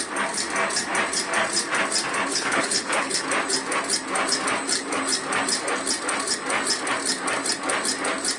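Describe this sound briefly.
Automatic agarbatti (incense-stick) making machine.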